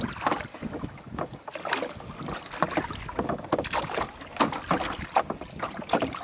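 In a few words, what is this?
wind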